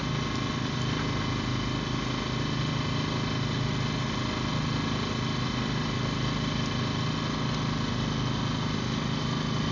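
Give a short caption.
A steady engine-like drone, unchanging throughout, with a constant low hum and faint fixed whines above it, like machinery idling.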